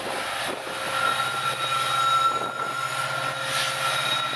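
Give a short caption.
Pair of BNSF EMD diesel-electric locomotives running under power as they pass and pull away.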